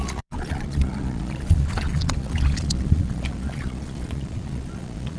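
Water sloshing and lapping around a man wading waist-deep as he handles a staked fishing net, with small scattered splashes over a steady low rumble. The sound drops out completely for a moment about half a second in.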